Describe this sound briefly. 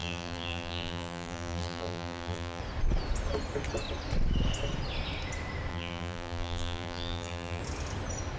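Small birds calling and singing in a dawn chorus, with short high chirps and trills throughout. About five sharp knocks or taps are spread through it.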